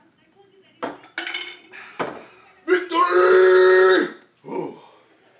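Glass clinks and knocks, then a man's long, loud yell held on one pitch for about a second and a half.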